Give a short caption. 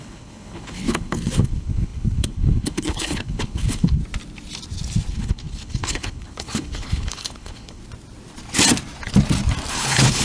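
Cardboard box and packaging being handled as a toy R/C car is taken out.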